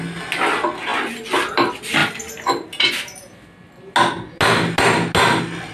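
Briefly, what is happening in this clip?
Hammer striking a steel chisel in quick runs of sharp blows with short pauses between them, driving the metal band on the rim of an atta chakki grinding stone down all around.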